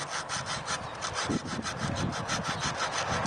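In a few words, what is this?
hand saw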